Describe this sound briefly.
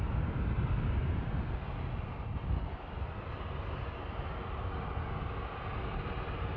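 Fairchild Swearingen Metroliner's twin turboprop engines running at taxi power.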